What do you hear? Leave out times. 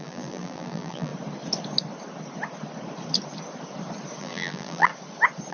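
Mallard ducklings peeping from under the brooding hen.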